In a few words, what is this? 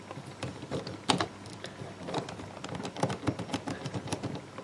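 combination lock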